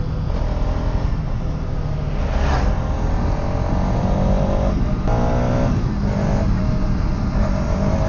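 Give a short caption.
Bajaj Pulsar RS 200's single-cylinder engine being ridden hard, its exhaust note rising in pitch again and again as it pulls through the gears, with wind rushing over the microphone.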